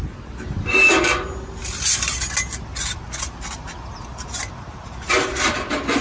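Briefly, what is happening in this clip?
Thin metal parts of a titanium wood stove's air-intake damper and spark-screen mesh scraping, rubbing and clinking as gloved hands try to seat them, which will not stay fixed in place. Wind buffets the microphone with a steady low rumble.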